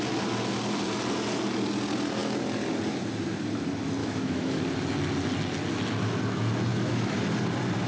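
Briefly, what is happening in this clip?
A pack of dirt-track stock cars running at speed around the oval, their engines heard together as a loud, steady mass of engine noise.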